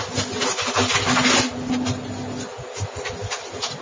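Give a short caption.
Chicken stock boiling hard in a nonstick frying pan, bubbling and crackling, as slices of raw beef sirloin go in.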